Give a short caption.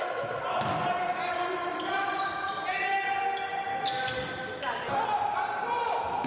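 Live basketball game sound in a gymnasium hall: the ball bouncing on the hardwood, with shoes squeaking and players and spectators calling out throughout.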